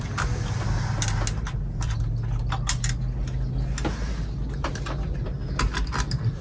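Light, irregular metallic clicks and taps of a small wrench working the throttle linkage on a marine engine, over a faint low hum.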